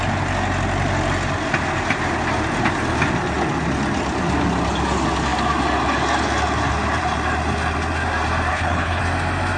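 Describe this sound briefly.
MTZ-50 tractor's four-cylinder diesel engine running steadily at working speed while it drives an RK-185 rotary mower cutting lucerne.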